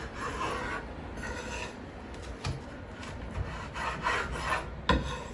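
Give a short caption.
Chef's knife cutting through a thin egg omelette and scraping across a wooden cutting board in several short strokes.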